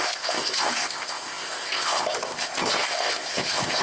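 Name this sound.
fish splashing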